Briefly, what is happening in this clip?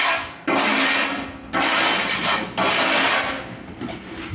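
Steel notched trowel scraping tile adhesive across the back of a ceramic tile in repeated back-and-forth strokes, spreading the adhesive and combing it into ridges.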